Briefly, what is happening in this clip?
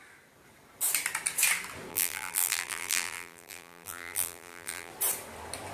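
Aerosol spray-paint can sprayed in a series of short hissing bursts.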